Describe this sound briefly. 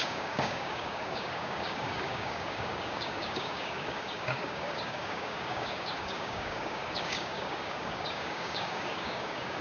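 Asian elephants feeding on palm fronds: scattered rustles and a few sharp snaps of fronds.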